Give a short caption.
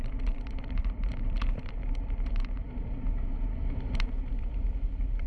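Steady low rumble of riding a bicycle along a road: wind and road noise.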